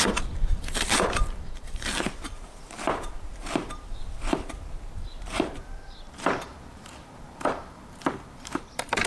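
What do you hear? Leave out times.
Meat cleaver chopping a leek on a wooden cutting board.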